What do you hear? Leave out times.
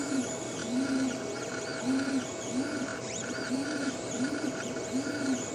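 3D food printer running.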